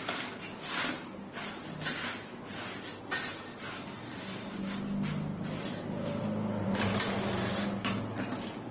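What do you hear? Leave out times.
A spoon tossing a dry puffed rice mix in a stainless steel bowl: irregular crisp rustling and crunching of the puffed rice, with the spoon knocking and scraping against the metal.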